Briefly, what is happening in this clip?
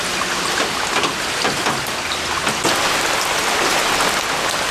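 Steady rain falling, with many separate drops ticking.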